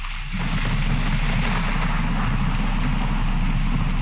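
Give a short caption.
Steady rushing noise like heavy rain.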